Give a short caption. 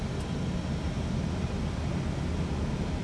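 Steady flight-deck noise of an Airbus A320 in flight on approach: a low rumble with a hiss above it, and a few faint ticks.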